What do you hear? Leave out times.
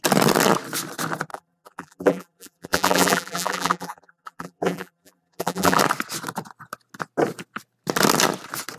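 A tarot deck being shuffled by hand.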